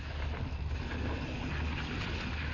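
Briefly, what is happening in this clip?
Mountain bike ridden fast over dirt trail: continuous tyre rumble on dirt and wind buffeting the microphone, dropping away briefly several times.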